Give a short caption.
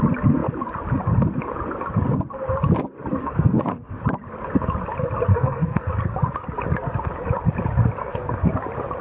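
Flowing stream water heard through an underwater camera: a steady rushing noise with a rough, crackling texture.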